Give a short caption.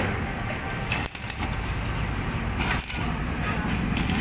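Electric arc welding on a steel motorcycle frame.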